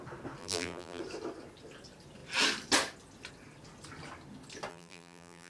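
Someone spitting out mouthwash into a bathroom sink: two sharp spits in quick succession about two seconds in, among softer water and rinsing splashes.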